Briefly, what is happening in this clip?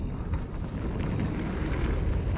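Riding noise from a hardtail mountain bike going fast along a bermed dirt trail: wind buffeting the microphone and knobbly tyres rumbling over the ground, with short clatters from the bike over bumps.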